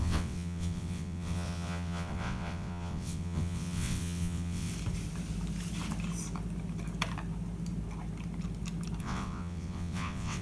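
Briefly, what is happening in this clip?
Scattered clicks, taps and rustles as a nylon dog harness is fitted onto a dog: straps and buckles being handled and the dog's claws shifting on a hardwood floor.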